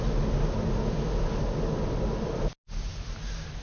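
Steady road and tyre rumble heard inside the cabin of a Kia e-Niro electric car driving along a village road, with no engine note. The sound cuts out completely for a split second about three-quarters of the way through, then resumes.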